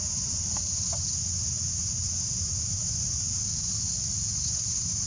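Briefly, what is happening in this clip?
Outdoor ambience: a steady high-pitched drone over a low rumble.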